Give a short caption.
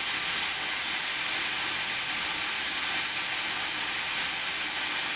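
Power drill running at full speed, driving a washing-machine motor rebuilt with neodymium magnets as a generator.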